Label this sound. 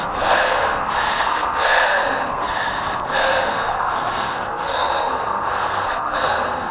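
breathing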